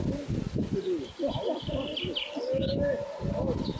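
Outdoor ambience of birds chirping and calling, with indistinct voices of people in the background.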